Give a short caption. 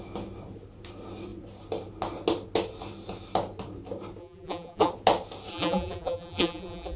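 Shaving brush scrubbing soap lather onto a stubbled face, a quick irregular run of soft wet brushing strokes.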